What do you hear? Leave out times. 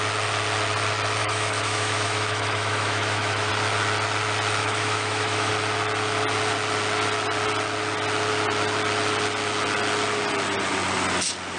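Case IH 1455 XL tractor's six-cylinder diesel engine running steadily under load while ploughing.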